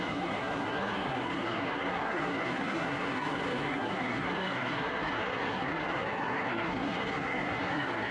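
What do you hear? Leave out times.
Boeing 737-300 airliner's CFM56 turbofan engines on approach, touchdown and rollout.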